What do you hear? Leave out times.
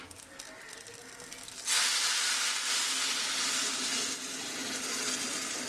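Water poured in a stream into a cooking pot of fried rice, pumpkin and potato for khichuri.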